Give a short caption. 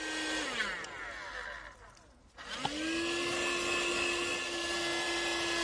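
Windek RCP-D23A 12 V handheld car vacuum cleaner running with a steady motor whine.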